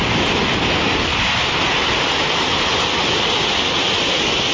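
Muddy floodwater rushing in a torrent over and beside a road, swollen by days of heavy rain: a loud, steady rush of water.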